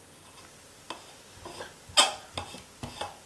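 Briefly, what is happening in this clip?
Irregular small clicks, taps and scrapes of a Fujinon 90 mm large-format lens being handled and its rear cell screwed back on by hand through the lens board.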